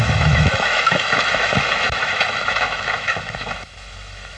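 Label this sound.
dynamite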